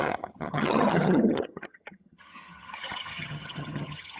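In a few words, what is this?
water splashing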